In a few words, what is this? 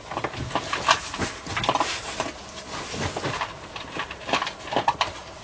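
rustling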